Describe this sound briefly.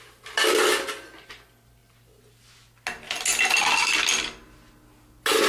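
Ice cubes clattering into a cut-glass mixing glass in several short bursts. After a pause, a bar spoon stirs the ice, a continuous clinking rattle that chills and dilutes the drink.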